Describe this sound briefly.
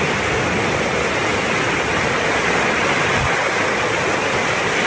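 Muddy flash-flood torrent rushing past in a steady, loud wash of water noise that grows slightly louder as it goes.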